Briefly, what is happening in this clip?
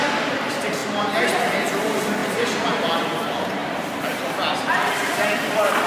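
Sharp cracks of hockey pucks struck off a stick and hitting a goalie's pads, several times, with skates scraping on ice and indistinct voices, all echoing in a large indoor rink.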